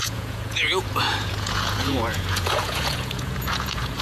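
A man's voice talking briefly and indistinctly in short bits, over a low steady hum that fades about three seconds in.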